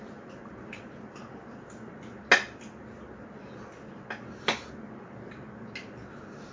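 Metal spoon and utensils clinking against bowls during a meal: a sharp clink about two and a half seconds in, two more a little after the middle, and a few light ticks.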